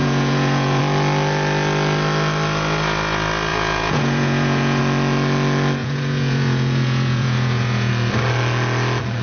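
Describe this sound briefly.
Chevrolet Corvette C7.R's 5.5-litre V8 race engine heard from inside the cockpit.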